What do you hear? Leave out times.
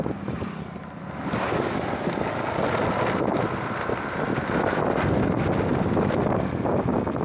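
Wind buffeting the microphone on a moving motorbike, over the engine and road noise, in gusts that come and go.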